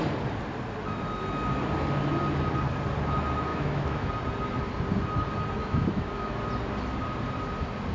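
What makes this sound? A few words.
locomotive engine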